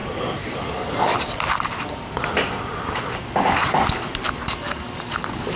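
Scattered light clicks and knocks from handling two laptops as their lids are opened and they are switched on, in irregular clusters.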